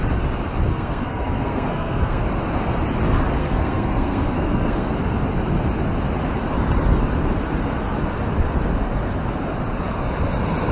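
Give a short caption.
Sea waves breaking and washing up the sand and against the boulders of a rock groyne: a continuous rush that swells and eases. Wind rumbles on the microphone underneath.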